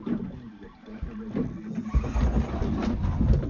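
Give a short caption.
Water slapping against a small boat's hull.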